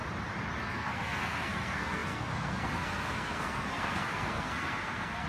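Steady rumble of road traffic on the bridge roadway beneath the walkway, with no single vehicle standing out.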